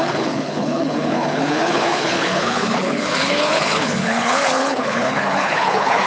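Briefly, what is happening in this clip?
Two drift cars sliding in tandem, one of them a BMW E36 with a turbocharged 4.4-litre N62B44 V8: the engines rev up and down hard as the throttle is worked, over continuous tyre screech.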